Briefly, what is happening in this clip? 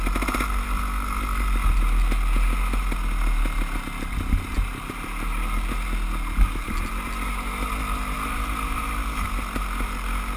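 Dirt bike engine running, its revs rising and falling as the throttle is worked, heard from a helmet camera with wind rushing over the microphone.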